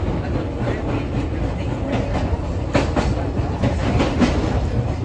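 Electric train running along the track, heard from inside the driver's cab: a steady low rumble of the wheels, with several sharp clicks as they cross rail joints, the loudest about three seconds in.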